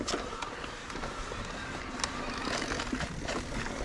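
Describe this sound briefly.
Electric mountain bike riding a dirt trail: tyres rolling over the ground with a low rumble, a steady low hum, and scattered clicks and rattles from the bike.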